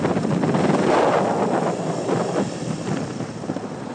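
Wind rushing over the microphone of a moving motorcycle, a dense rushing noise that gets steadily quieter as the bike slows.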